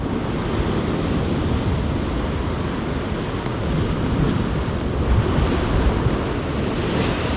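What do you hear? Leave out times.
Ocean surf washing against a rock ledge, with wind buffeting the microphone, a steady rushing noise. A few short clicks stand out.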